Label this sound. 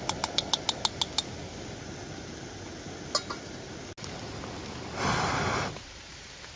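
coffee dripper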